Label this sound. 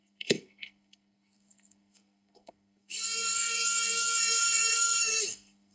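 electric screwdriver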